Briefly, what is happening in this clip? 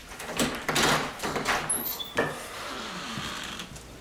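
A door being opened: several knocks and clunks of the handle and latch with a short falling squeak.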